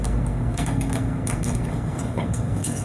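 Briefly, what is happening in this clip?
Small plastic clicks and taps from fingers handling a plastic action figure's parts, a scattered handful.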